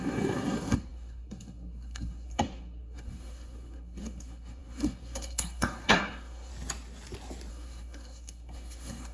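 A knife slitting the packing tape on a cardboard box, with a scratchy scrape in the first second, then scattered sharp clicks and taps of the blade and cardboard as the box is handled; the loudest knock comes about six seconds in. Near the end, the cardboard flaps are lifted.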